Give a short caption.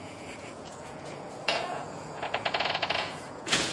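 A sudden clatter.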